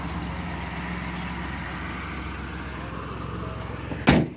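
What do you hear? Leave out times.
Van ambulance's engine running steadily with road noise, heard from inside the cab.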